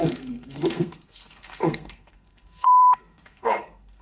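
A man gives short, muffled vocal sounds while eating, without clear words. About three quarters of the way in there is a loud, steady beep of about a third of a second at a single pitch near 1 kHz, which starts and stops abruptly like a censor bleep. The beep is the loudest sound.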